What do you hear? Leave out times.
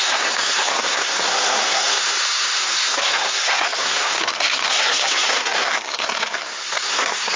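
Ocean surf washing onto a flat beach.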